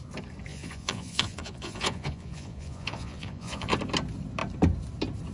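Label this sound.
hand tools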